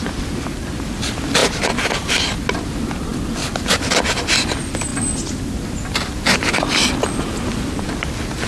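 A small knife slicing a lemon on a wooden cutting board: a scattered series of short, sharp knocks and clicks as the blade cuts through the fruit and meets the board, the loudest about two seconds in and again near seven seconds.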